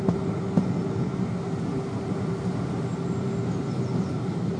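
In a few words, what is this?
train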